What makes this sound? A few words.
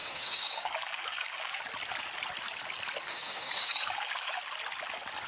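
crested jay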